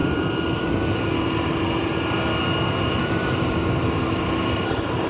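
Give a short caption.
Truck-mounted Cifa K41 concrete boom pump running steadily while pumping concrete: a continuous heavy engine-and-machinery drone with steady hum tones.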